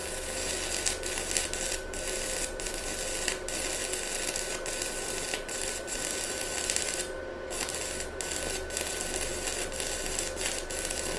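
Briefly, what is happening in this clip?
Stick-welding arc from a Nanya mini inverter welder burning a 2.5 mm electrode into steel plate: a steady hiss.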